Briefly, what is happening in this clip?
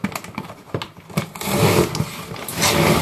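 Packing tape being peeled and ripped off a cardboard box, with taps and scrapes of hands on the cardboard.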